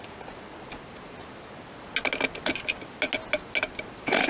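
Sharp metallic clicks and taps from a T-handle driver and metal parts being handled against the jackhammer's motor housing, starting about two seconds in and ending in a short scraping rattle.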